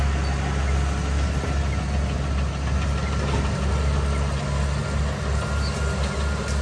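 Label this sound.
vehicle engine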